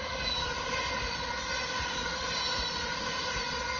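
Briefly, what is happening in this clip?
Thameslink Class 700 electric multiple unit passing along the platform.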